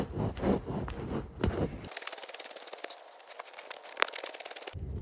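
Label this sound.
kneading dough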